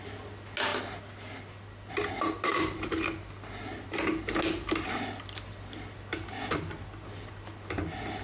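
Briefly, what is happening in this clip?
Metal parts and a small wrench being handled: irregular bursts of scraping and clinking as threaded studs and aluminium standoffs are screwed into a milling-machine power-feed mounting bracket. A steady low hum runs underneath.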